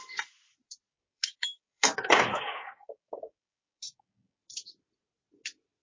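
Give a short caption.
Irregular metallic clicks and clinks of a hand tool and small parts being worked on an inline diesel fuel injection pump body.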